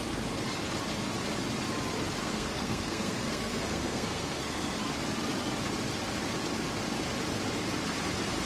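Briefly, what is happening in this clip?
Plasser & Theurer PM 1000 URM track rehabilitation machine running: a steady, even hiss of sand and gravel pouring from its conveyors over the drone of its machinery, with a faint wavering high tone.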